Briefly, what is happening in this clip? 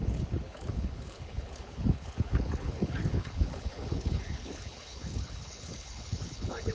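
Footsteps, paw steps and knocks on a trailer deck and wooden dog crate as a large dog is handled and led out of the crate.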